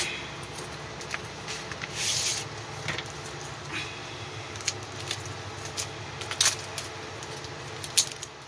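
Packaging being handled and opened by hand: scattered rustling and sharp clicks and taps, with a brief louder rustle about two seconds in and a few sharp clicks in the second half, over a steady low hum.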